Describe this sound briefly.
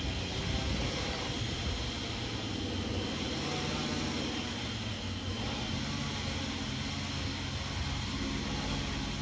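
Small propeller aircraft flying overhead, its engine running steadily throughout.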